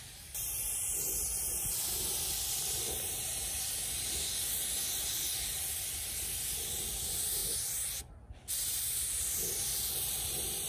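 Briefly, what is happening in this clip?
Eastwood Concours LT100 HVLP spray gun hissing steadily as compressed air atomises paint in spraying passes, with a few brief breaks.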